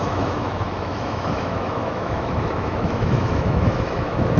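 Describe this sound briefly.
Road traffic noise with wind on the microphone.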